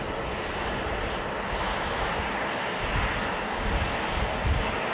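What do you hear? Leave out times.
Boeing 737-700's CFM56-7B turbofan engines at low taxi power as the airliner rolls slowly along the runway: a steady jet whine and rush.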